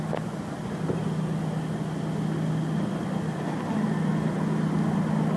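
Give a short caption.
Mobile crane's diesel engine running steadily with a low hum, while the crane swings its empty hook and spreader bars.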